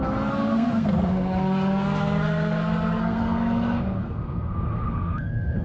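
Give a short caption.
Roll-racing cars accelerating hard down the straight. The engine note climbs, drops at gear changes and climbs again.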